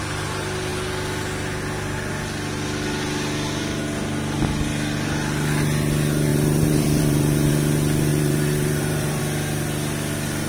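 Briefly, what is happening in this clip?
Sanitization tunnel's disinfectant misting system running steadily: a pump motor's constant hum under the hiss of the spray nozzles.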